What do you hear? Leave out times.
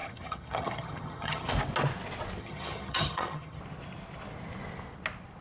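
A wrench working the 10 mm nuts on the exhaust-side flange of an EGR valve.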